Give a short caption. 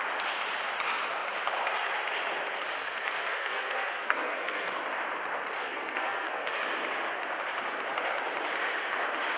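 Sustained audience applause.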